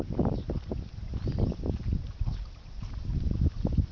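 Wind buffeting the camera's microphone in irregular low rumbling gusts, with a sharp knock just before the end.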